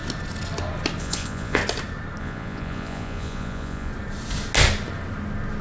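Trading cards being handled and set down on a tabletop: soft rustling with a couple of light clicks, then one sharp tap about four and a half seconds in as a card is put down.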